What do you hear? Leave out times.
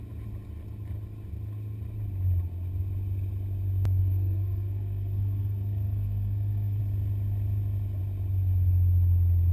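An off-road 4x4's engine pulling steadily under load as the vehicle climbs a snow slope, heard from the hood as a deep drone.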